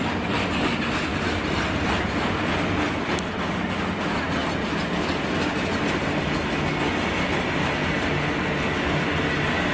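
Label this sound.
freight train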